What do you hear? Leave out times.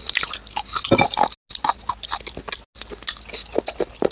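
Close-up mouth sounds of someone biting and chewing hard, crunchy clay coated in wet grey clay paste, with many irregular crisp crunches.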